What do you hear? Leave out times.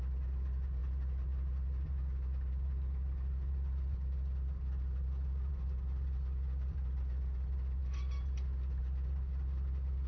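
Side-loader log truck's engine idling with a steady low drone.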